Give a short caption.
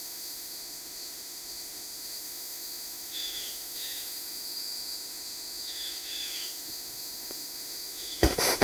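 Crickets chirring in a steady high-pitched drone.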